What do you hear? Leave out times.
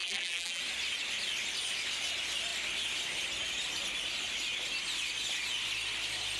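A large flock of small birds gathering to roost in street trees, a loud, unbroken din of chattering and chirping.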